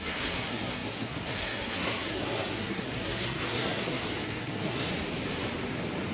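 Passenger train crossing a steel truss railway bridge: a steady rush of wheel and rail noise that swells and eases in a rough repeating rhythm.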